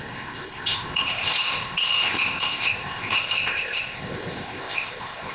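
Cooked ark shells (litog) clinking against each other and a ceramic bowl as a hand picks through them: a series of light, ringing clinks between about one and four seconds in.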